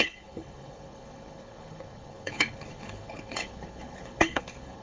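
Aluminium beer can played as an improvised percussion instrument: about six sharp metallic taps and clicks on the can, scattered and unhurried, each with a brief tinny ring, the loudest near the end.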